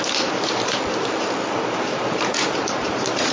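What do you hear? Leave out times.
Packing tape being peeled off a cardboard box, crackling and tearing in many short pulls.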